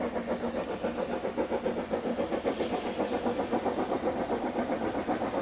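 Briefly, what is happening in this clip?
Narrow-gauge steam locomotive working out of sight, its rapid exhaust beats growing steadily louder as it approaches.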